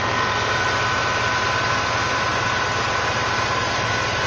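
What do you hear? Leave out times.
Small-block Chevy V8 idling steadily.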